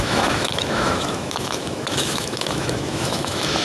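Split wooden kindling sticks being picked through and set down: a few scattered light knocks and clacks of wood on wood.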